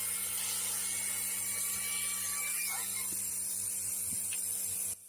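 Portable bucket milking machine running while its teat cups are fitted to a cow: a steady motor hum with a hiss from the vacuum pump. It drops sharply to a much fainter hum about five seconds in.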